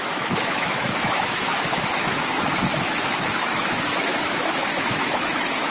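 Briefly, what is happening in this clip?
Creek water running steadily with an even rush.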